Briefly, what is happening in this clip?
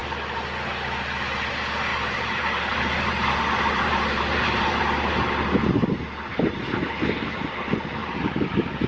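EMD SD80ACe diesel-electric locomotive working under load on a steep grade as it pushes a loaded iron-ore train, its diesel engine giving a steady deep drone.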